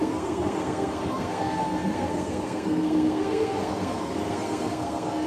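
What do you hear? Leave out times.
Escalator machinery running: a steady mechanical rumble with a faint hum and whine.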